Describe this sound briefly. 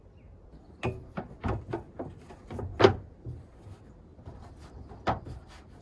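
Birds chirping and trilling over a steady outdoor background hum.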